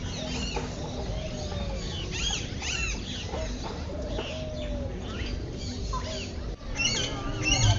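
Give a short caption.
A mix of birds calling in an aviary: many small birds chirping and twittering throughout.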